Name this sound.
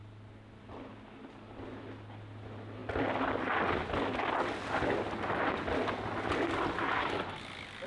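mountain bike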